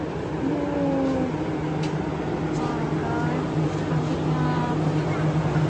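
A steady low mechanical hum with faint voices talking briefly in the background.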